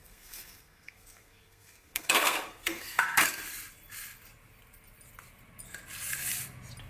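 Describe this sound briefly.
Stainless steel steamer pot, lid and perforated steamer basket knocking, clinking and scraping as they are lifted and set down. The clanks come irregularly.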